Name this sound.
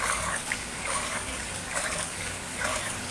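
draining water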